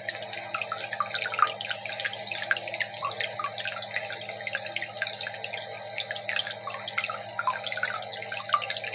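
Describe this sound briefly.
Aquarium water bubbling and trickling steadily, a dense patter of small splashes over a constant low hum.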